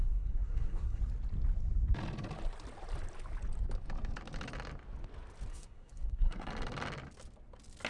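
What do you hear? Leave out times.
Strong wind buffeting the microphone on open sea, with waves slapping the hull.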